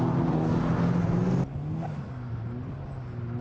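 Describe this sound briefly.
Car engine revving up and down as it is driven hard around a track.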